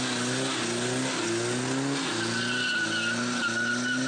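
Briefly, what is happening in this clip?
A Volvo 700-series sedan doing a burnout: its engine revs up and down over and over while the spinning rear tyres give a steady high squeal.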